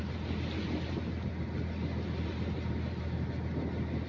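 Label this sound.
boat engine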